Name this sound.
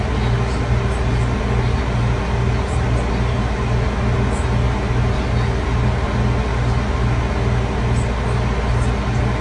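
hum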